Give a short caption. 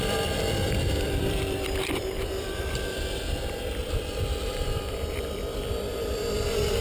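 Align T-Rex 450 Pro radio-controlled electric helicopter, in an EC135 scale fuselage, flying overhead.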